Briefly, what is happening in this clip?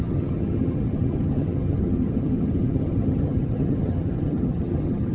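Steady, low cabin drone of a jet airliner in flight: engines and airflow heard from inside the passenger cabin.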